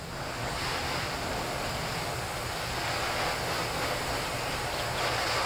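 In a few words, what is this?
garden hose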